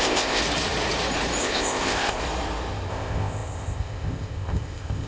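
Mumbai suburban electric train running over the rails: a loud rushing clatter that eases about two seconds in into a lower rumble with a soft beat about twice a second.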